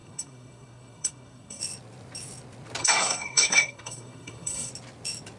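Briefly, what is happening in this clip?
Bridgeport milling machine head being loosened and tilted over with a wrench: a run of metal clicks and ratchet-like ticks.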